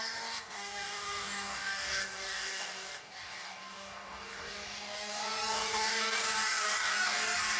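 250cc two-stroke racing motorcycles running at high revs, their engine note wavering slightly in pitch. It grows louder to a peak about seven seconds in as the bikes come closer, then begins to ease.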